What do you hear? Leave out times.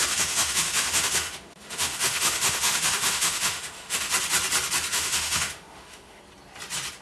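A fresh raw beetroot grated by hand on a metal box grater: rapid back-and-forth scraping strokes.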